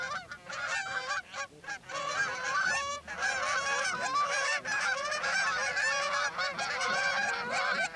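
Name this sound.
goose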